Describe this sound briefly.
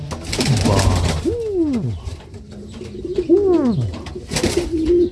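Male Horseman pigeon cooing at a hen: several low coos that rise and fall in pitch, with scattered clicks and rustles.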